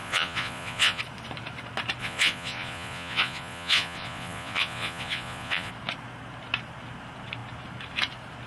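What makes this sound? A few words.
goggle lens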